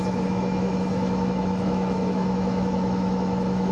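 Steady drone inside the cabin of a parked Bombardier CRJ900 with its main engines shut down: a low hum with a few higher steady tones above it, from the auxiliary power unit and the cabin air-conditioning.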